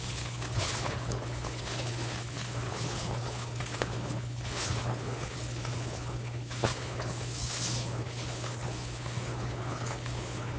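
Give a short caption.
Hands crushing and squeezing blocks of reformed gym chalk into loose powder, with dense crumbly crunching and crackling.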